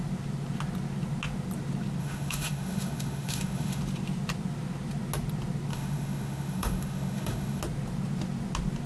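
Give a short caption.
Fingernails picking at and peeling the backing off small adhesive squares on cardstock: scattered light clicks and brief crinkles, over a steady low hum.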